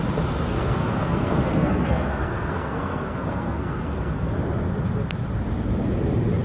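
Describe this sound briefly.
Road traffic going by steadily.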